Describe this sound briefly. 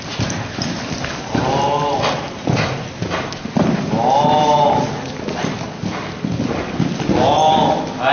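Hoofbeats of a cantering horse on arena sand.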